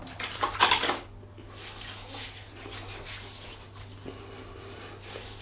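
A couple of knocks of a small jar and dish, then water poured out in a steady light trickle: the brush's soaking water being tipped onto the shaving soap.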